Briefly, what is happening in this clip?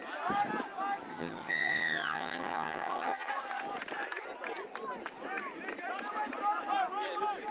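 Many voices shouting and calling over one another, from players on the field and spectators along the sideline.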